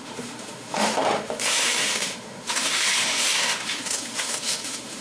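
Two sharp knocks about a second in, then aluminium foil crinkling and crackling in spells as it is pulled open around a baked potato.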